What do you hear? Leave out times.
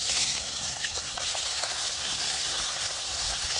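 Masala-coated jalebi fish (tilapia) frying in coconut oil on a hot dosa griddle: a steady, even sizzle.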